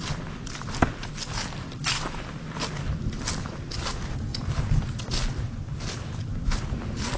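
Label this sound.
footsteps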